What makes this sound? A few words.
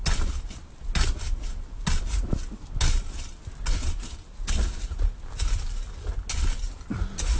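rake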